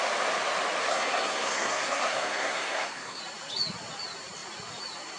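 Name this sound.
ambient noise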